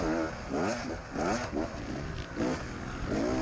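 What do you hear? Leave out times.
Beta 250RR two-stroke enduro motorcycle engine revving hard and dropping back again and again as the rider accelerates, shifts and rolls off along a dirt track.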